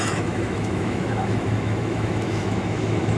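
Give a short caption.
Airliner cabin noise while rolling on the ground: a steady low rumble and hum.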